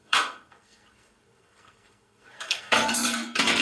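Metal jar lids and glass yogurt jars being handled: one sharp clink about half a second in, then a stretch of clattering and scraping of lids against glass near the end.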